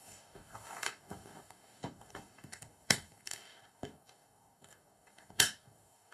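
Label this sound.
toy construction pieces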